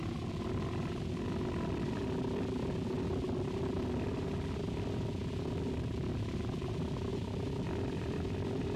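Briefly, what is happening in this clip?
Gorenoise track: a wall of loud, distorted, heavily compressed noise over a steady low rumble.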